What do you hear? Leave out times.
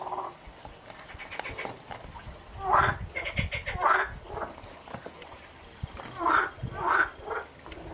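An animal calling in short calls, mostly in pairs.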